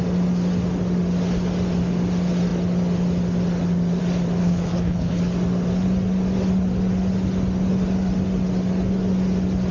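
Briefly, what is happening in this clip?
A jet ski's engine runs steadily at cruising speed as a single drone, its pitch edging up slightly a few times.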